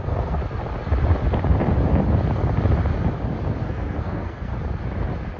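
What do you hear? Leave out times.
John Deere X9 combine harvesting barley and Case IH Quadtrac 620 tractors pulling grain carts alongside, a steady machinery drone mixed with wind buffeting the microphone.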